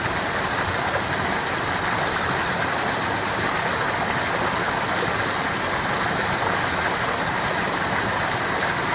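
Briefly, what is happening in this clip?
Small creek waterfall pouring into a rock pool: a steady rush of falling water.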